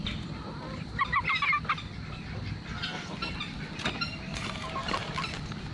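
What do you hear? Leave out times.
Domestic geese honking in a few quick runs of calls, with softer clucking from chickens close by in between.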